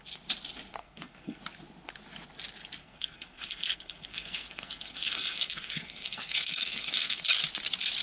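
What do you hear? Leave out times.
Tent fabric crinkling and rustling as a tent is handled and pitched, with scattered clicks and rattles.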